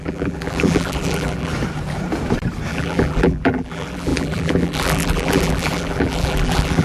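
Old Town Sportsman AutoPilot 120 electric trolling motor humming steadily on a fishing kayak at sea, setting in just after the start, over wind and water noise with scattered light knocks.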